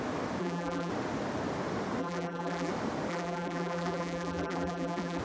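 Steady, even rushing noise of wind and moving river water, with nothing else standing out.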